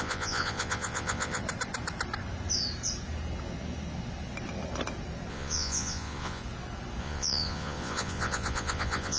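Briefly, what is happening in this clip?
Parrot chicks begging for food: three bouts of fast, rhythmic chattering pulses, with short high chirps in between.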